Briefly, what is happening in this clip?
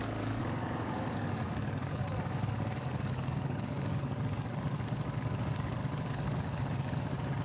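Quad ATV engine running while riding a dirt trail, its pitch stepping up and down as the throttle changes.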